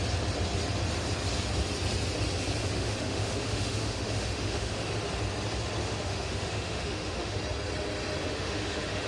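Mixed freight train of tank cars rolling past, a steady low rumble of wheels on the rails that slowly grows quieter.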